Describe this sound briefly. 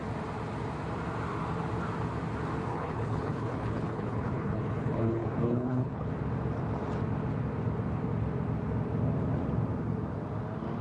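Lotus Elise VVC's 1.8-litre Rover K-series four-cylinder engine revving hard as the car is spun and slid, with tyres skidding on the tarmac.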